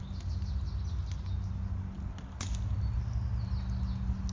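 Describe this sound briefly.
Outdoor ambience.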